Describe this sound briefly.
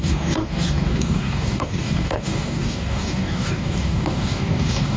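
Cleaver chopping through fish on a wooden chopping block: sharp knocks at an uneven pace, often in quick runs, over a steady low rumble.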